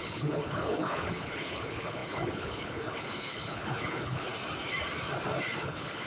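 New York City subway A train running through a tunnel, heard from inside the car: a steady rumble of wheels on the rails, with a high wheel squeal that comes and goes several times.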